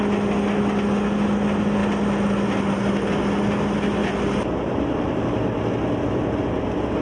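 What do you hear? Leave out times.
SAKPATTANA KM-AMT No.9.9 corn combine harvester running steadily while harvesting standing corn: its engine and machinery make a loud, even drone.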